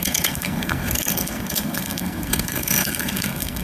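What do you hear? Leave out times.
Snap-off utility knife blade shaving curls off a bar of dry soap: repeated crisp scraping and crackling cuts, mostly short, with a few longer scrapes.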